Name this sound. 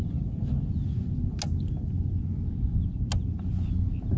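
ambience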